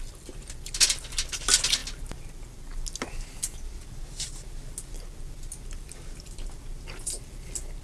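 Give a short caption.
Two people eating boiled shrimp by hand: close-up chewing and biting.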